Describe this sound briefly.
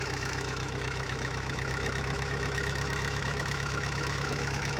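Massey Ferguson 130 tractor's four-cylinder diesel engine running steadily as the tractor is driven.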